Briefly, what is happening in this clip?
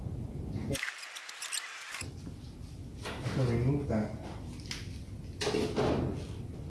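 Low, indistinct man's speech in short bursts, with a few knocks as wood is handled.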